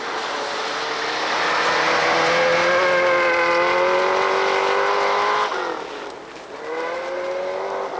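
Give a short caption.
Rally car engine running hard at high revs.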